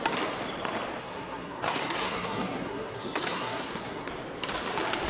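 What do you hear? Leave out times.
Badminton rally.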